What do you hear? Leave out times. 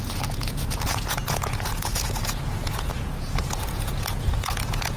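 Irregular crackling and clicking of a plastic snack bag and the camera being handled, over a steady low rumble.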